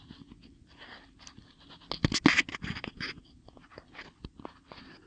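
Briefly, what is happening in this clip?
Ear pick scraping and clicking at the entrance of the ear canal, recorded binaurally close up. It makes irregular short scratches.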